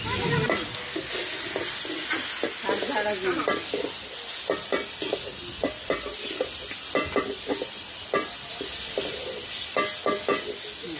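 Long-handled metal spatula scraping and knocking against a large metal karahi as water spinach is stir-fried, with irregular sharp clicks of metal on metal over a steady sizzle.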